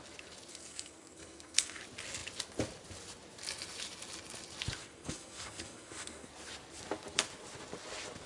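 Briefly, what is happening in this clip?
Footsteps crunching through deep snow, growing louder as the walker comes closer, with scattered sharp snaps and crackles as he carries a dead pole through the brush.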